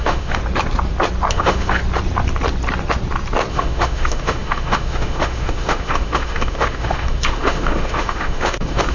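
Close-miked chewing of napa cabbage kimchi: an irregular run of wet crunches, several a second.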